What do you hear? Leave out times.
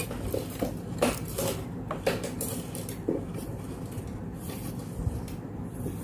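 Light, irregular clicks and rattles from hand-winding enamelled copper wire onto a plywood-and-bolt coil former for a passive crossover coil.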